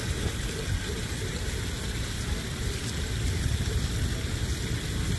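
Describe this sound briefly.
Koi pond waterfall running: a steady wash of falling water.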